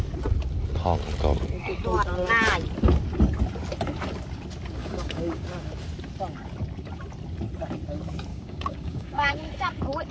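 A few short bursts of women's talk over a low steady rumble as two wooden boats lie alongside each other, with one sharp knock about three seconds in.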